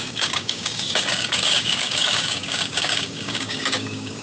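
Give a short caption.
Metal clicks, clinks and rattles of a telescoping lamp tripod being unfolded and extended, its legs and pole sections sliding and locking into place.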